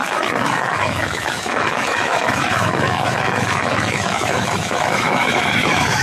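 Heavy rain pouring steadily onto a road, with an auto-rickshaw's engine growing louder as it approaches about halfway through.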